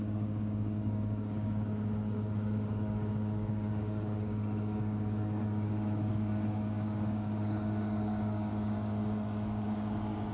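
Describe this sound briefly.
Honda 9.9 hp four-stroke outboard motor running steadily at a constant speed in a water-filled test tank, being broken in.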